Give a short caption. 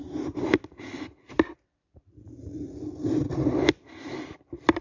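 A knife blade pushed down through a glitter-coated block of green floral foam, slicing off slabs.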